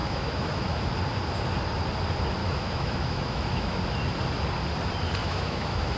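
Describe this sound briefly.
Streamside ambience: a continuous high-pitched insect drone over the low, steady rush of moving water, with a few faint short chirps.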